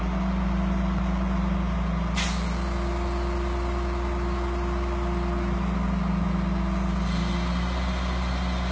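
Hydraulic truck-mounted crane's engine running steadily at raised revs with a held hydraulic hum, driving the boom as it swings and lowers the lifting bar. There is a short burst of hiss about two seconds in.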